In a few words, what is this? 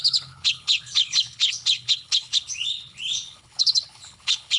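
songbird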